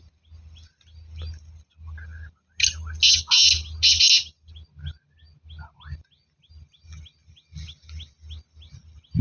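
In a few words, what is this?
francolin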